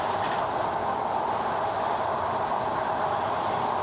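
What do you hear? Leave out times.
Passenger train running across a steel-truss bridge's rail deck: steady, even wheel-on-rail running noise with no let-up.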